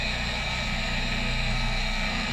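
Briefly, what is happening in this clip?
CNC milling machine cutting an aluminium plate with an end mill on an adaptive clearing toolpath: a steady spindle and cutting whine.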